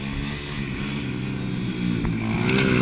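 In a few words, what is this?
motorcycle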